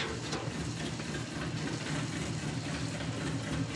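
1958 Plymouth Fury's V8 engine running with a steady low rumble.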